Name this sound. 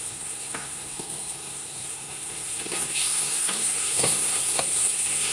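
frying food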